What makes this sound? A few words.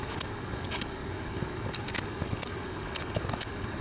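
door latch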